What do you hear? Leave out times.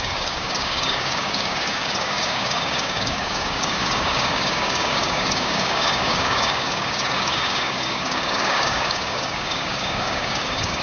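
Boeing CH-47 Chinook tandem-rotor helicopters flying low overhead: a loud, steady, rapid chop of the rotor blades over the running engines, with deeper low surges a few times.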